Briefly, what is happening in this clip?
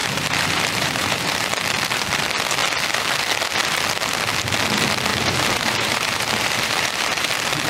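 Heavy downpour falling steadily on a wet street, an even hiss of rain.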